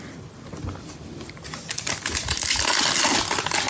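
Foil wrapper of a trading-card pack crinkling and tearing as it is opened, in irregular crackles that start about one and a half seconds in and grow louder.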